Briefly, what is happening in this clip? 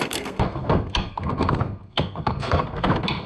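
Large glass balls rolling down a wooden marble-run board: a rolling rumble with many quick clacks and knocks as they strike the aluminium bars and wooden side rails.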